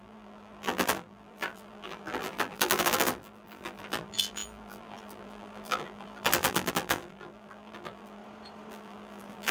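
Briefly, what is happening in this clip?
Quick bursts of hammer blows on the steel rear fender of a 1953 Chevy truck, knocking the damaged sheet metal back into shape, with short pauses between bursts. A steady low hum runs underneath.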